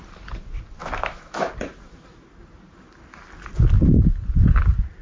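Footsteps on gravel and rustling handling noise from a hand-held camera, with a few heavy low thuds about three and a half to four and a half seconds in.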